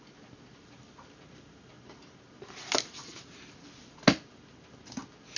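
Books being handled in a quiet room: a short paper rustle about halfway through, then a single sharp tap, with two fainter taps near the end.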